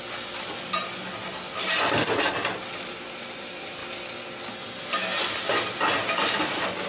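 Slotted spatula scraping egg fu yung patties off the bottom of a cast-iron skillet, in two bouts, about one and a half seconds in and again near the end, over a light sizzle of frying oil.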